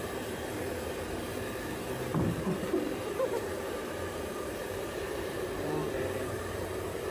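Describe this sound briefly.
Handheld hair dryer blowing steadily as it is used to dry a wet puppy's coat.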